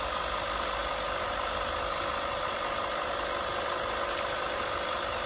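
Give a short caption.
A steady mechanical hum like an engine idling, holding constant pitch throughout.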